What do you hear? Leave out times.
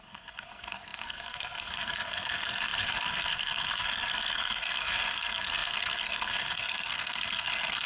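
Electric motor and gearing of a toy building-block train running on plastic track, heard up close from on board.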